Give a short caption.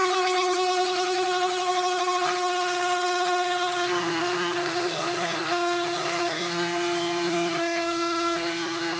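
Arcbt single-serve personal blender running on a thick avocado shake.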